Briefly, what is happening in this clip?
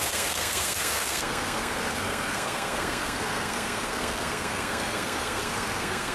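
Steady rain falling.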